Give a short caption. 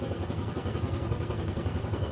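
An engine aboard a fishing boat running steadily at an unchanging speed, a low even hum with no let-up.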